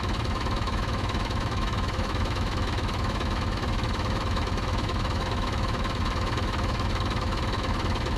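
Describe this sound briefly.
Steady engine-like running from a toy remote-control dump truck.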